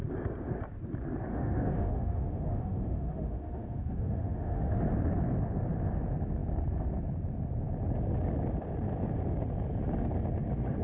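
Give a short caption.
Airflow buffeting an action camera's microphone during a tandem paraglider flight: a loud, steady rush of wind noise that swells and eases a little.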